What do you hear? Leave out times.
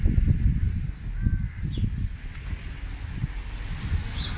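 Wind buffeting the microphone in gusts, with a few faint bird chirps.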